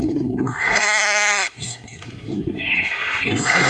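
Sheep bleating: two long quavering calls, the first about a second in and the second near the end.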